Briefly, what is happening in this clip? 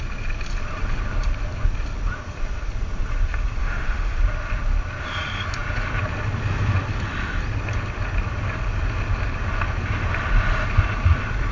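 Lapierre downhill mountain bike descending a dirt trail, heard on an action camera: steady wind rumble on the microphone and tyres rolling over dirt.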